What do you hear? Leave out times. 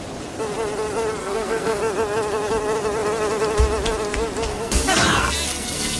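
Buzzing of a flying insect, a steady drone wobbling quickly up and down in pitch.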